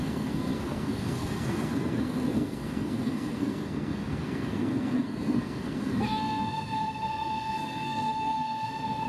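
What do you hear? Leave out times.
Steam-hauled passenger train running past close by: the rumble of the locomotive and carriages on the rails grows louder as it nears.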